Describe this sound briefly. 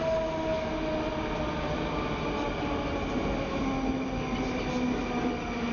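81-740 Rusich metro train running in the tunnel, heard inside the car: a steady loud rumble of wheels on rails, with the traction motors' whine falling slowly in pitch as the train slows.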